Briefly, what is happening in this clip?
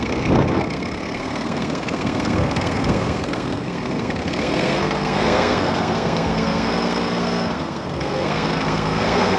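Paramotor engine and propeller running behind the seat, its pitch rising and falling again and again as the throttle is worked while coming in to land.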